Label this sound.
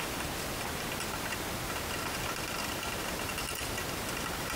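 mouse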